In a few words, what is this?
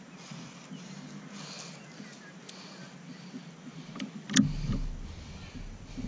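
utility vehicle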